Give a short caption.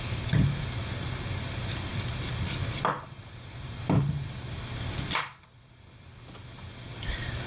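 Chef's knife chopping through peeled sweet potatoes onto a wooden cutting board: about five separate sharp strikes as the ends are cut off.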